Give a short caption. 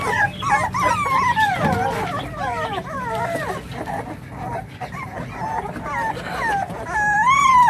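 A litter of pitbull puppies whining and yelping in many short, wavering high cries.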